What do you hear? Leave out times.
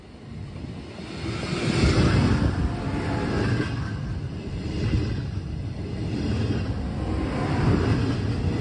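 Two coupled DSB MG (IC4) diesel trainsets approaching and passing close by at speed.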